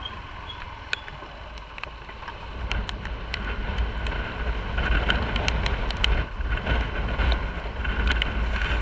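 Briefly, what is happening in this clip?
Motorcycle riding on wet city streets: low engine rumble with wind buffeting the microphone and tyre noise, its loudness rising and falling as the bike speeds up and slows, with scattered short ticks of raindrops.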